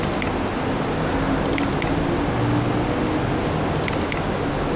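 Three double-clicks of a computer mouse button, each a pair of sharp clicks about a quarter second apart, over a very quiet room.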